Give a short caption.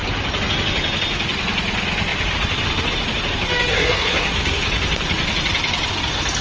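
Auto-rickshaw engines running as a line of them drives past along the street, a steady traffic noise.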